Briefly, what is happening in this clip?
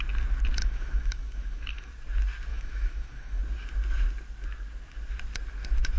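Wind buffeting a mounted action camera's microphone during a downhill run through deep powder snow, a heavy rumble that swells and eases, with the hiss of snow under the rider and frequent small clicks and knocks.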